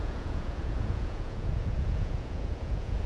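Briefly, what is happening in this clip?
Wind buffeting the microphone in uneven gusts over the steady wash of ocean surf.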